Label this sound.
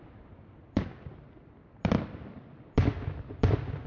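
fireworks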